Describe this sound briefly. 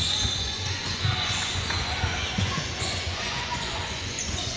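Basketball bouncing on a hardwood gym floor, with irregular thuds of play and players' feet, under indistinct voices echoing in a large hall.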